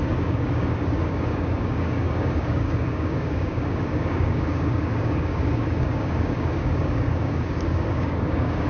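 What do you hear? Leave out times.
Steady low rumble of a car cruising at highway speed, heard from inside the cabin.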